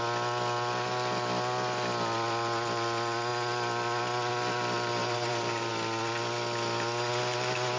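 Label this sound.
brush cutter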